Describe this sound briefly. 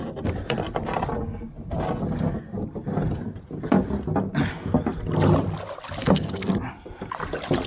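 Water splashing and sloshing at the side of an aluminium boat, with irregular knocks against the hull as a hoop net is handled and hands are rinsed in the river.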